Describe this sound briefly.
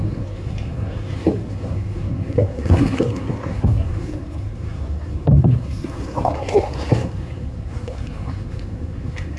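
Water lapping and slapping against a kayak's hull, with a few short hollow knocks.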